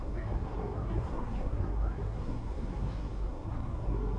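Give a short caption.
Steady low rumble of ride noise inside a moving Leitner 3S gondola cabin on its downhill run, with faint passenger voices underneath.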